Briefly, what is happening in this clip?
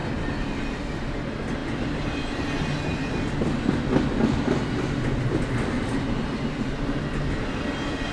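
Intermodal freight train's double-stack well cars rolling past at speed: a steady rumble and rattle with wheels clicking over the rails, swelling and easing as the cars go by.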